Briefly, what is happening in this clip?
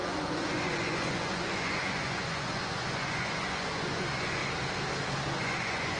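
Steady background noise with a faint low hum, unchanging throughout.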